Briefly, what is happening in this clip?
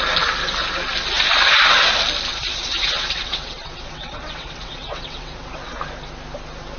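Water splashing and pouring as African elephants drink at a waterhole.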